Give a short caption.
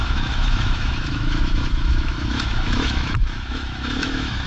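Enduro motorcycle engine running under load and revving up and down as the bike is ridden along a gravel dirt track, heard from on board with wind noise and the clatter of the bike over rough ground.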